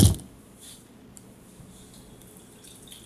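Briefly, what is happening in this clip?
Tap water running into a sink.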